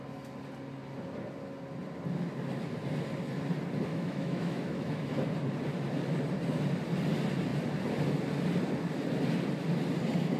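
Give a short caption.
Inside a JR 115-series electric multiple unit running along the line: a steady rumble of wheels on rails and running gear.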